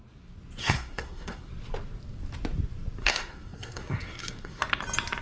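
Loose steel bolts and hand tools clinking and scraping on a concrete floor as they are handled, a run of scattered sharp clinks with a ringing metal clink near the end. A loud burst of noise cuts off just after the start.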